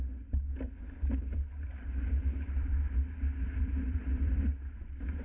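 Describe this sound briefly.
Wind buffeting a board-mounted camera's microphone in a heavy low rumble, over the rushing and splashing of breaking surf around a stand-up paddleboard riding a wave.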